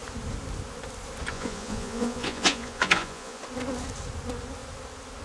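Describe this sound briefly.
A mass of honeybees buzzing as they are shaken out of hive boxes, a dense wavering hum.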